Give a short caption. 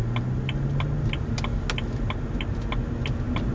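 Car engine and tyres heard from inside the cabin as the car pulls away and picks up speed on a snow-covered road.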